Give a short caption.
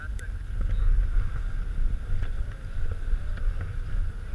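Skis scraping and chattering over tracked, wind-crusted snow during a downhill run, with wind buffeting the GoPro's microphone in a low rumble that swells and falls.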